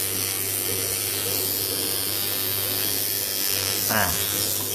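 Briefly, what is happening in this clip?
A tattoo machine running with a steady low buzz as it packs solid colour into practice skin.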